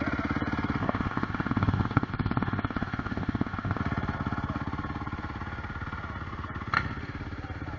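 Single-cylinder dirt bike engine idling steadily, with a short high chirp about three-quarters of the way through.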